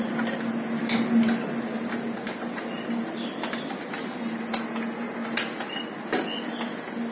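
Scattered light metallic clicks and taps from the parts of a Tata Ace Mega engine being handled during strip-down, over a faint steady hum.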